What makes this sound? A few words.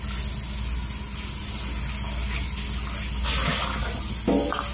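running water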